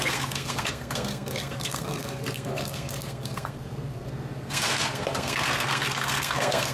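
Broth being poured over a lamb roast in a foil-lined pan, splashing and trickling unevenly, with a steady low hum underneath.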